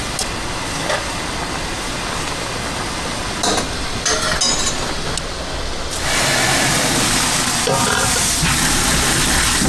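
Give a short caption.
Kitchen cooking sounds: a few clinks and knocks of utensils.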